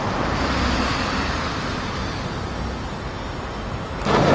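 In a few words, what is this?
traffic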